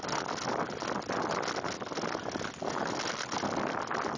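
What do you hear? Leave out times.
Mountain bike riding fast over a rough dirt forest trail: a constant clatter of small rattles and knocks from the bike shaking over the ground, with tyre noise and wind on the microphone.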